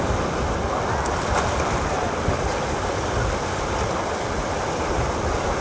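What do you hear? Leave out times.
Sea waves breaking against rocks and washing over a rocky shore, a steady surf wash with no single break standing out.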